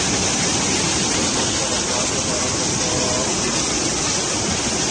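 Fast brown floodwater rushing through a street, a loud, steady wash of water noise.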